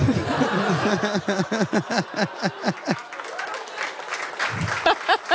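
Live audience laughing and clapping. A loud run of laughter fills about the first three seconds, then clapping carries on with scattered voices near the end.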